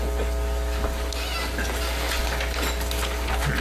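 Room noise of people sitting down: faint shuffles, small knocks and chair creaks over a steady electrical hum.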